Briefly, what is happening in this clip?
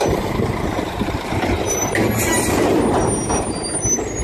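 Cattle truck with a triple-axle livestock trailer running slowly past close by, engine running with knocks and rattles from the trailer and a few short air-brake hisses.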